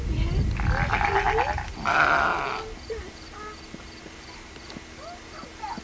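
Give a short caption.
Sheep bleating.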